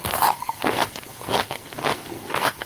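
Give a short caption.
A person chewing crisp raw produce with the mouth close to the microphone.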